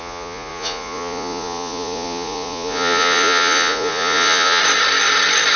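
Bench grinder running with a steady motor hum; from about two and a half seconds in, a high-speed steel lathe tool bit is pressed against the grinding wheel for about three seconds, giving a loud hissing grind, then lifted off.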